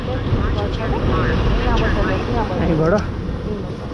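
Motorcycle riding noise: a steady low rumble of engine and wind on the move, with faint, indistinct talking over it.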